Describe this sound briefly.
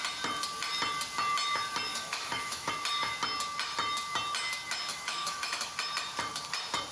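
Teppanyaki chef's steel spatulas clacking and scraping on the flat-top griddle, many quick, irregular clacks with a metallic ring, over food sizzling on the hot plate.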